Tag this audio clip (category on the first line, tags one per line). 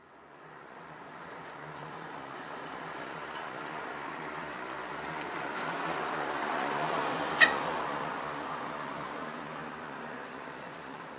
Soundscapes > Urban
birds
wings